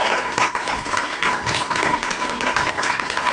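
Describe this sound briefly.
Dense, steady crackling and rustling noise.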